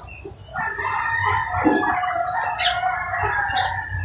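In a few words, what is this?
bird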